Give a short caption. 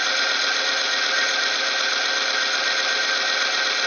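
Oil friction-test machine running: its electric motor turns a steel roller against a loaded test sample in hot engine oil, giving a steady mechanical whine with metal-on-metal rubbing under load.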